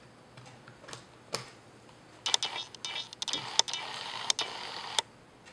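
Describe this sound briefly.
Light clicks and taps of a replacement laptop LCD panel being handled and settled into the plastic lid frame: a few scattered clicks.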